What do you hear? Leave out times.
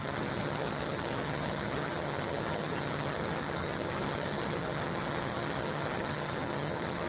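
Fast-flowing stream rushing over rocks: a steady rush of water.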